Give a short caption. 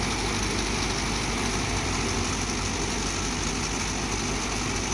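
Mahindra Yuvo Tech+ 575 DI tractor's diesel engine running steadily while it drives a threshing machine, the thresher's drum adding a dense, steady rush over the engine's hum.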